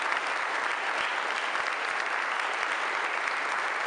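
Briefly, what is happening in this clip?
Audience giving a round of applause: dense, steady clapping from many hands.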